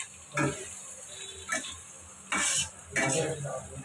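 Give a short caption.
Metal spatula stirring paneer, capsicum and onion in a black iron kadhai: a string of uneven scrapes and knocks against the pan, over a faint frying sizzle.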